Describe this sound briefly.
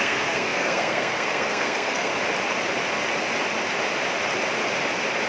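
Steady rain falling, an unbroken even hiss.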